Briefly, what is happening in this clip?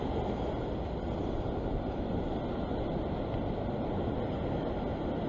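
Ocean surf washing over a rocky shore.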